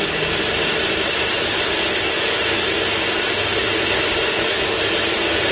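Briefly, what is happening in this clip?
Steady, even hiss from a pot of spiced stock boiling on the stove.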